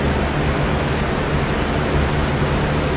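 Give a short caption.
Electric fan running steadily: an even rush of air with a low motor hum under it.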